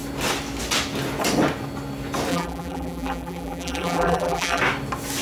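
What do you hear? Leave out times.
Rummaging through a drawer: irregular knocks, clicks and rustling of objects being moved, in a few separate bouts, over a steady low hum.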